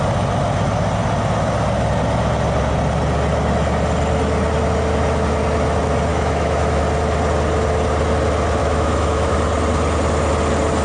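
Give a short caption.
InterCity 125 Class 43 power car's diesel engine running under power as the train pulls out and passes close by, with a steady low drone.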